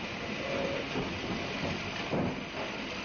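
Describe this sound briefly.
Copper forging line with an induction billet heater running.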